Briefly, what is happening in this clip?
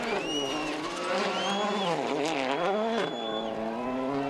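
Volkswagen Polo R WRC rally car's 1.6-litre turbocharged four-cylinder engine at speed.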